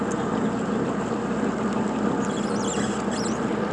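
A motorboat's engine running steadily at low speed, an even hum under water and air noise.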